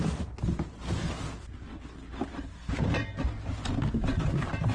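Cardboard boxes being handled: a box is moved and its flaps pulled open, with rustling of paper and packing and a few knocks, the loudest about three seconds in.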